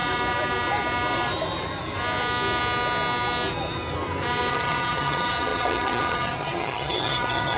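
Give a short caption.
Horns blown in long held blasts over the din of a large cheering crowd.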